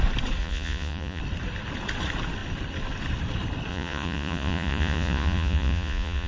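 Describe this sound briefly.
Mountain bike riding down a dirt trail covered in dry leaves, heard from a camera on the bike: steady wind rumble on the microphone with tyre noise and small rattles from the bike over the bumps.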